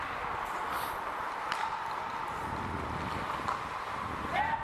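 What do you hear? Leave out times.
Ice hockey play heard from a skating referee: continuous skate-on-ice noise, scattered sharp knocks of sticks and puck, and distant players' calls echoing in the rink.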